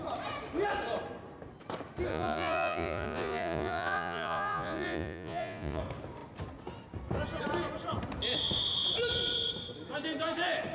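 Taekwondo sparring heard in a sports hall: shouting voices, thuds of kicks and feet on the mat, and a loud hit about nine and a half seconds in. A steady high-pitched tone sounds for about a second and a half near the end, as the bout is halted.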